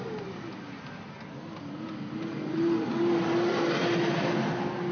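Car road noise heard from inside the cabin, with a steady engine hum. A box truck passes close alongside, bringing a swell of rushing noise that peaks about three and a half seconds in and then fades.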